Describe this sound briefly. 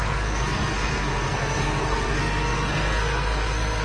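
Farm tractor's diesel engine running steadily under load, heard from inside the cab, with a rattly drone.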